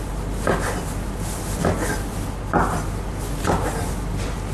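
Chef's knife chopping lettuce leaves on a wooden cutting board: five slow chops, about one a second, each a sharp knock of the blade on the board.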